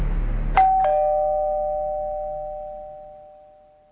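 Two-tone ding-dong doorbell chime: a high note, then a lower one a moment later, both ringing out and fading away over about three seconds.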